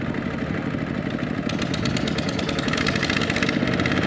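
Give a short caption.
Single-cylinder diesel engine of a two-wheel walking tractor running steadily.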